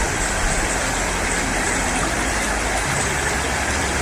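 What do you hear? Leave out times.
A small waterfall cascading down a rocky stream bed.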